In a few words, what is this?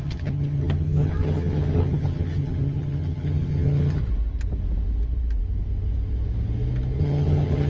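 truck engine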